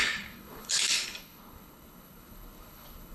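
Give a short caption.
Torque wrench clicking as the ARP bolts of a Ford Voodoo V8's front engine cover are tightened to 24 foot-pounds: a series of sharp clicks in uneven groups, about twenty in all.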